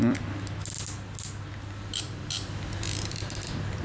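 Ratcheting clicks from a Shimano Nasci 3000 spinning reel's front drag and spool being turned by hand. There is a short run of clicks about a second in, scattered clicks after it, and a longer run of clicking near the end.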